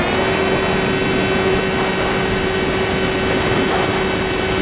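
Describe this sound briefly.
Skywalker FPV plane's electric motor and propeller whining over heavy rushing wind noise as it climbs.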